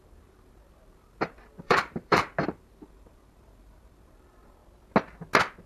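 Sharp wooden clacks and knocks in two quick runs of about four, from a frame of small wooden sticks being worked on a tabletop.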